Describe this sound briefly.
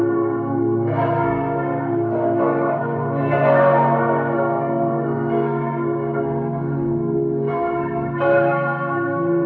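Several large church bells swinging in their belfry, heard up close.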